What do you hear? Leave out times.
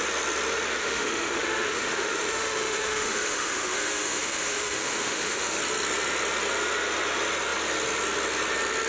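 Engine of an amphibious mud tractor running steadily, its speed wavering slightly.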